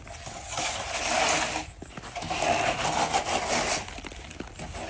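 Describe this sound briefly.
Hand-worked scraping and rubbing in irregular bursts, with a few sharp knocks.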